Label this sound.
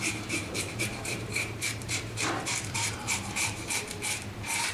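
safety razor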